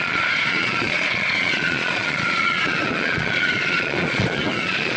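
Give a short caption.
Whistling fireworks.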